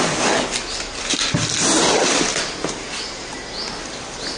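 Cardboard shipping carton being handled and opened: rustling and scraping of cardboard with a few sharp knocks over the first couple of seconds, then quieter handling.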